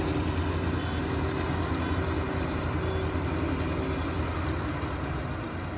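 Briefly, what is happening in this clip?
Rice combine harvester's diesel engine running steadily.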